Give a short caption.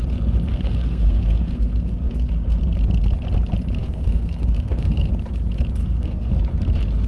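Wind buffeting the microphone of a camera riding on a moving bicycle: a steady, loud low rumble, with faint scattered clicks from the ride.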